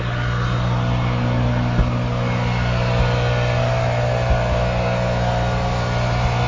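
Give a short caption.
Outboard motor of a Crestliner 1650 Fish Hawk aluminum fishing boat running at speed with a steady drone.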